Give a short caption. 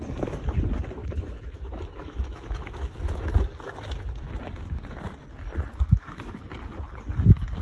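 Footsteps and rustling foliage with thumps of handling noise on a handheld phone's microphone while walking through woodland.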